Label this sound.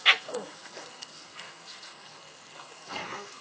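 dog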